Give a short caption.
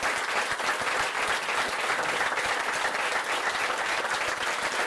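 Theatre audience applauding: many hands clapping in a dense, steady, loud patter.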